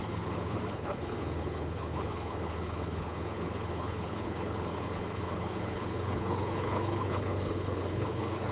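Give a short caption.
Bristol Venturi 500 motorcycle engine running under way.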